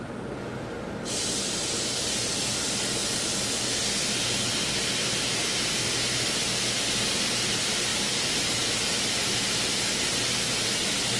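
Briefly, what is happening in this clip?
Compressed air hissing steadily from the RHS-300 tire spreader's pneumatic lift as the tire table lowers.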